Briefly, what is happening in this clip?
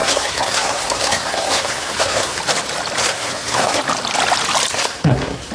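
Water pouring from a bamboo pipe into a stone trough and splashing steadily as clothes are washed by hand in it.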